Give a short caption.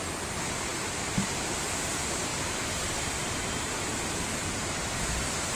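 Petrol running out of a corrugated hose and splashing onto a concrete floor, a steady hiss; it is being poured out to check the fuel for water.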